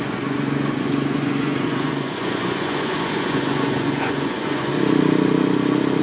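Steady low hum of a running engine, swelling louder for about a second and a half around four and a half seconds in.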